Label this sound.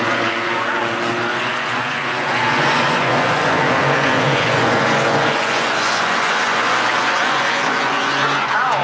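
race car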